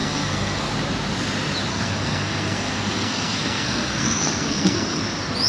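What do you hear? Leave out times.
Steady hum of city street traffic, with a few short, high bird chirps over it.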